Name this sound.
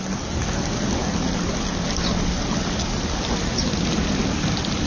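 running water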